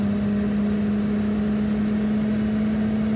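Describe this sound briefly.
Square-body pickup truck's engine heard from inside the cab while driving on the road.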